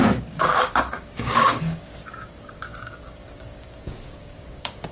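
Plastic bottles of casting resin handled on a workbench: several scraping, rattling bursts in the first two seconds, then much quieter, with one sharp click near the end.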